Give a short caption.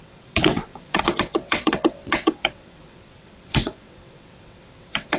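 Lubed switches of a 60% mechanical keyboard being typed on fast, in quick runs of keystrokes broken by short pauses.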